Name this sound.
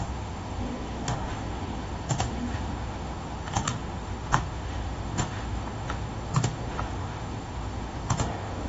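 computer clicks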